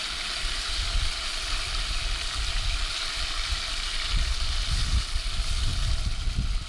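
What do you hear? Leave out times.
Food sizzling as it fries in oil in a metal pot on a camp grill-stove.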